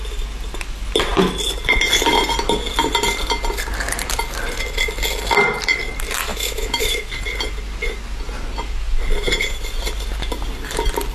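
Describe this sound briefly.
Close-up crackling and snapping of a raw swimming crab's shell and legs being pulled apart by hand. Scattered sharp clicks, with shell pieces clinking against a ceramic plate.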